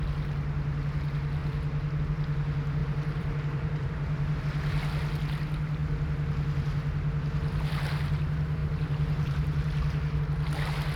Richmond Terrace, Staten Island
waves, ships, binaural recording
NY, USA, 12 January